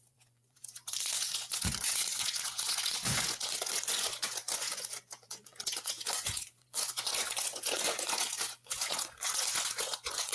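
Plastic wrap crinkling and tearing as it is peeled off a 6x6 puzzle cube, in bursts with short pauses.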